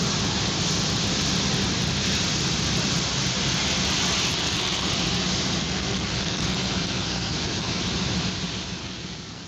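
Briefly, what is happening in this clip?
Steady noise of rain and a car driving on wet road, heard from inside the cabin.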